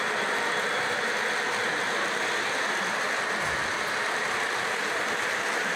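Model train running past on the layout's track: a steady, even noise of wheels on rails and the locomotive's motor.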